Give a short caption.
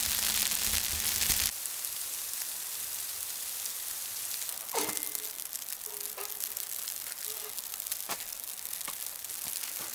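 Falling snow pattering as a dense, steady hiss.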